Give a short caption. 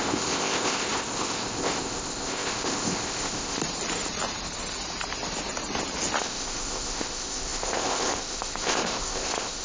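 Steady high-pitched drone of insects such as cicadas or crickets.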